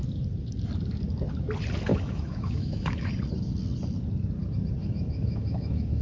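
Small wooden boat moving on flooded-field water, with a steady low rumble and a few short knocks, the sharpest about one and a half seconds in. A faint, quick run of high ticks comes in the latter part.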